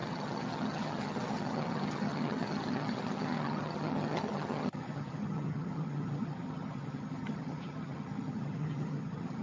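Mercury 50 outboard motor running as a small aluminium fishing boat motors off. After an abrupt cut about four and a half seconds in, a vehicle engine idling with a steady low drone.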